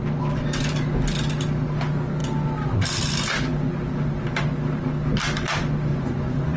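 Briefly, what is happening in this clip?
Nerf blaster being fired at a wall, with foam darts striking and sticking in it: sharp clicks and snaps in scattered clusters, some in quick runs, over a steady low hum.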